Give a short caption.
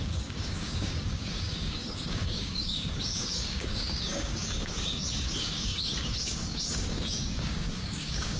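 Small woodland birds chirping and calling, short notes coming in runs, over a steady low rumble.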